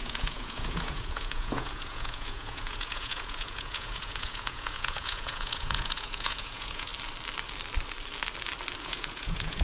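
Fish fingers shallow-frying in a little oil in a frying pan: a steady, crackling sizzle made of many fine pops. It breaks off for an instant near the end.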